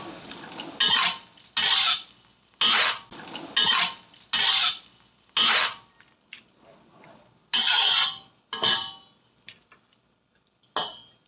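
Metal spatula scraping and turning banana blossom in a metal wok: about nine short scrapes roughly a second apart, some with a brief metallic ring, then a pause and one lighter scrape near the end.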